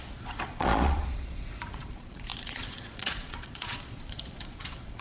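A thump about half a second in, then light crinkling and clicking as a plastic tear strip and wrapper are pulled off a Pokéball tin.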